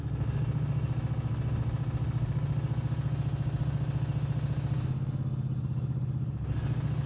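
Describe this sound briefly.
Small engine of a yellow shed-moving machine running steadily as it works against the shed, a constant low hum.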